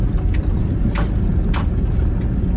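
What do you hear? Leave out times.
Pickup truck creeping along a rough gravel trail, heard from inside the cab: a steady low engine and road rumble with frequent small clicks and rattles as the truck jolts over stones.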